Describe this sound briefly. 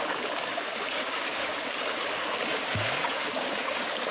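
Shallow rocky stream rushing steadily over stones, with water splashing around a person wading through it and reaching into the current.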